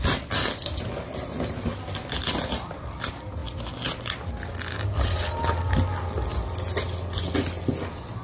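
Cardboard and clear plastic packing being handled and pulled out of a box: irregular rustling and crinkling with scattered sharp crackles.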